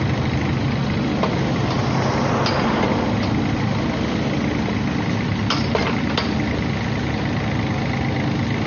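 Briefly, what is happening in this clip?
Kubota U-30-5 compact excavator's diesel engine running while the hydraulics work the boom and arm.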